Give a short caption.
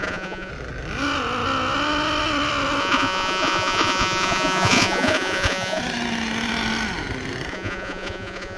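FS Racing 31801 1/8-scale RC monster truck's 4.8 cc two-stroke nitro engine running as the truck is driven, its pitch rising and falling with the throttle.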